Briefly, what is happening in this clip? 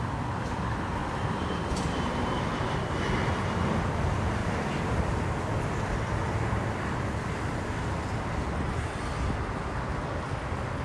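Steady freeway traffic: the tyres and engines of cars and trucks passing in a continuous rush.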